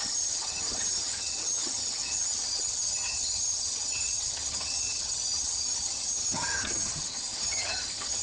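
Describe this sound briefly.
Night-time tropical forest insect chorus: crickets and other insects keep up a steady high-pitched buzzing trill with a fine, fast pulse. A few faint knocks and clicks stand out here and there.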